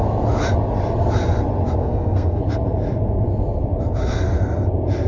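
A person's short, irregular gasping breaths, about seven sharp bursts, over a steady low rumble.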